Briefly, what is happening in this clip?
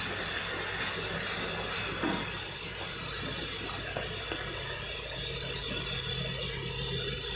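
A loud steady hiss, like pressurized air escaping, over a low hum.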